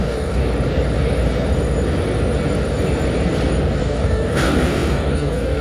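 Industrial annealing furnace running: a steady, loud low rumble with hiss over it, and a brief surge of hiss late on.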